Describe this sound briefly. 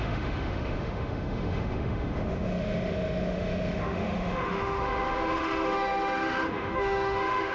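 Multi-tone air horn on a Dodge D600 dump truck, sounded in a string of blasts.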